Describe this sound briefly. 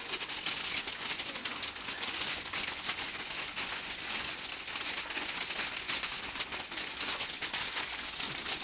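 Heavy hailstorm with large hailstones pelting the garden: a loud, dense, steady clatter of countless small impacts that keeps up without a break.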